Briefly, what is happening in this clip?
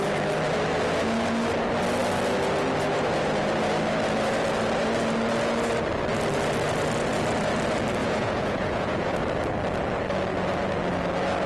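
Racing saloon car's engine heard loud from an onboard camera at race pace, its note climbing again and again through the gears and dropping back at each shift, under heavy wind and road noise.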